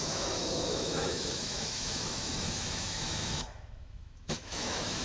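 Kranzle 1122TST pressure washer spraying a steady, loud hissing jet of water. It stops suddenly about three and a half seconds in as the trigger is let go, gives one short spurt, then starts spraying again near the end.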